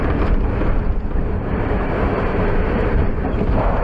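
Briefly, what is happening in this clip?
Steady road and engine noise of a vehicle in motion.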